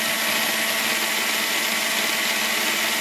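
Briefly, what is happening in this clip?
LEGO Powered Up L-motor and its plastic gear train, a 24-tooth gear driving an 8-tooth gear with cross axles down into the bogies, whirring steadily.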